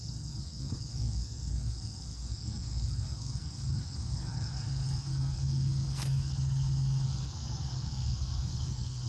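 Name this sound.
cricket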